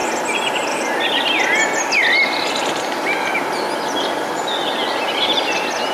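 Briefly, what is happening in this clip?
Several wild birds singing and chirping, many short rising and falling calls, over a steady rushing noise.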